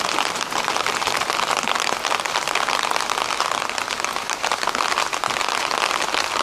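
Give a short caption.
Steady rain falling, an even hiss with a dense scatter of sharp, close drop clicks.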